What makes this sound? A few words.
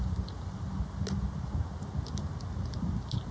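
deer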